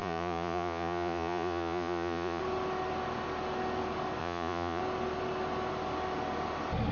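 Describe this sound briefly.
xTool P2 CO2 laser cutter running a cutting job on plywood: a steady mechanical whir from the machine's fans and moving laser head. It is broken into several cuts.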